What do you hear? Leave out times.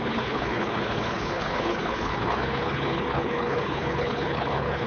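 Liebherr L566 wheel loader's diesel engine working under load, its pitch rising and falling as the bucket lifts and tips soil into a dump truck.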